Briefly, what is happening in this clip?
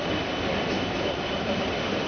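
A model goods train running along the layout track: a steady rolling rumble with light wheel clatter.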